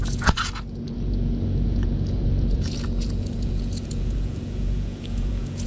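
Small sharp clicks and light metallic rattling from a gold Rattle-Trap lipless crankbait, its treble hooks and internal rattles, as it is worked free of a bass's mouth, with one louder click about half a second in. A steady low rumble sits underneath.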